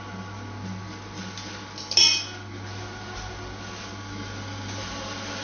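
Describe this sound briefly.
Kitchen things being handled: scattered clinks, clicks and knocks of utensils, a steel mixing bowl and a hand mixer being set up, over a steady low hum.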